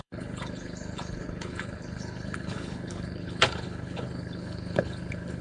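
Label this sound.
water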